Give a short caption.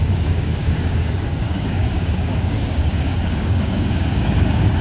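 Double-stack intermodal freight train's well cars rolling past, a steady loud rumble of steel wheels on rail.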